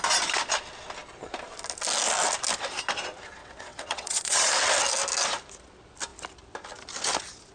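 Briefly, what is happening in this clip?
Fabric carry bag rustling and unzipping, with thin metal panels of a Pomoly folding wood stove clinking and scraping as they are taken out, in irregular bursts with short pauses.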